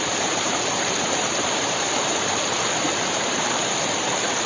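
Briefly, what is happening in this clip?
Small mountain stream rushing and splashing over rocks and little cascades, a steady, unbroken sound.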